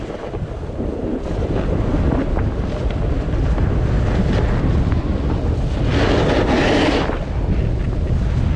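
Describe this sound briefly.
Wind buffeting the microphone of a skier's camera while skiing downhill, a steady low rumble.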